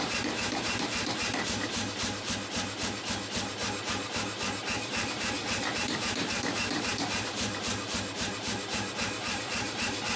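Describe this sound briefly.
Power hammer striking a red-hot round steel bar in a rapid, steady run of blows, the force easing and picking up again a few times as the bar is drawn down.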